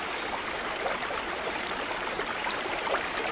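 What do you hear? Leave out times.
Steady even hiss with a few faint clicks scattered through it.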